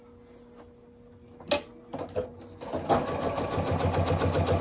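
Electric domestic sewing machine stitching a seam through layered cotton. It starts about three seconds in with a fast, even run of needle strokes that grows louder as it gets up to speed. A single sharp click comes a little before it.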